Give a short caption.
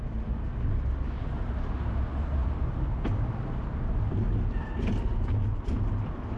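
Street traffic heard over a steady low rumble.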